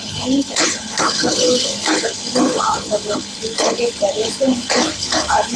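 Chopped onions sizzling as they fry in oil, stirred with a spoon that knocks and scrapes against the pan several times.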